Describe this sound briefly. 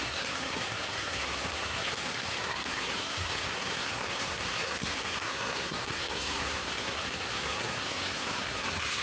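Steady rain falling.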